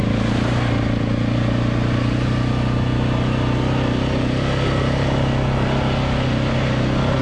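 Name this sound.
ATV engine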